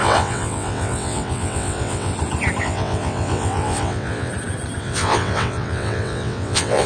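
Soft splashes of bare feet wading through a shallow, muddy pond over a quiet outdoor background, with a few sharper splashes about two-thirds of the way in and near the end.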